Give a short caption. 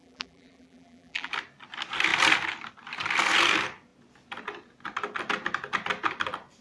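A4Tech X7 G800V gaming keyboard being handled.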